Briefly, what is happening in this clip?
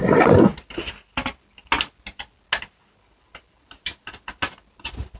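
Handling noise: scattered clicks and taps.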